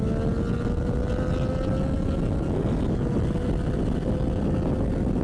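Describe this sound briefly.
Yamaha MT-07 parallel-twin motorcycle engine pulling at road speed under heavy wind rush. The engine note sags slightly early.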